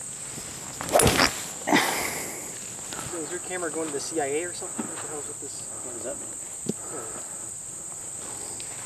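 A single sharp crack of a golf club striking a ball about a second in, followed by faint distant voices. A thin, steady high insect buzz runs underneath.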